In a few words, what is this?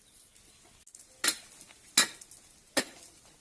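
knocking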